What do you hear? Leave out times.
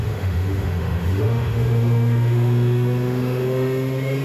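Single-turbo MKIV Toyota Supra straight-six running in gear on a chassis dyno.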